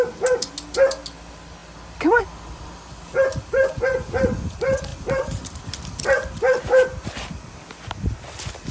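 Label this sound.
dog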